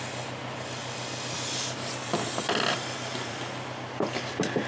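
Drawing on graph paper at a desk: faint strokes on the paper, a louder rubbing scrape a little over two and a half seconds in, then a few sharp clicks and taps on the desk near the end.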